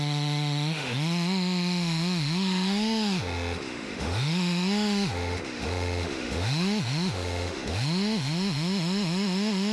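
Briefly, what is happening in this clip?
Pressure washer running, its motor note dipping and rising again and again.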